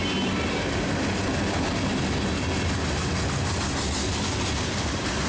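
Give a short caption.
Freight cars of a mixed manifest train (boxcars, tank car, covered hoppers) rolling steadily past, their steel wheels running on the rails.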